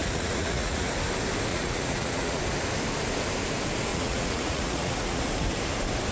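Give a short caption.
Waterfall and the swollen stream below it rushing over rocks: a steady, unbroken wash of water noise. The fall is in heavy winter flow, running very hard.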